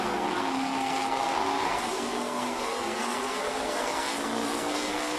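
Monster truck engines running hard at full throttle during a drag race off the line, a steady, sustained engine note.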